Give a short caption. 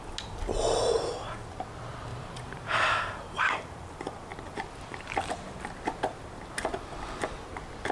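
A man drinking from a metal drink can: swallowing.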